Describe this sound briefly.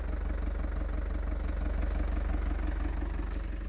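Hyundai Mighty II truck's four-cylinder turbo diesel idling with a steady diesel clatter, heard close over the open engine bay.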